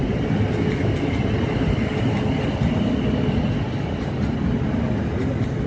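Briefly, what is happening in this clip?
Southern Class 377 Electrostar electric multiple unit running along the line away from the bridge: a steady rumble of wheels on rail with a faint steady whine.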